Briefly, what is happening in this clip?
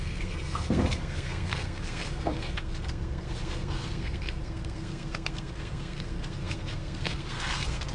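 Cloth rustling in scattered bursts, with a few light ticks, as a thin rod is threaded through the fabric tabs along the bottom of a Roman shade. A steady low hum runs underneath.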